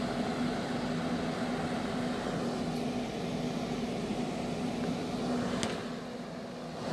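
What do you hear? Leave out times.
Older packaged terminal heat pump (PTHP) running: its compressor's steady hum under the airy rush of the outdoor condenser fan.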